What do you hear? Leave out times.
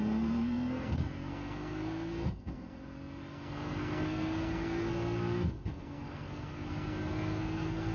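Turbocharged VR6 engine of a Golf IV R32 pulling hard at high speed, heard from inside the car: the engine note climbs steadily in each gear, broken by three quick upshifts.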